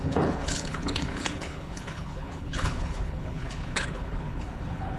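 Low rumble of wind buffeting the microphone, with a few faint clicks or knocks scattered through it, under half a second in, about two and a half seconds in and a little after three and a half seconds in.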